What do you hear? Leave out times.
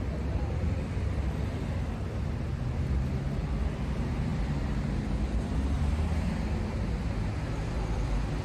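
Steady city road traffic on a wet avenue: a low engine rumble with the hiss of tyres on the wet road, and cars passing.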